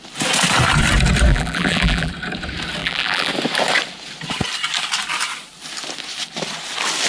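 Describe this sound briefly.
Irregular crunching, rustling and snapping of dry deadfall branches being gathered for firewood.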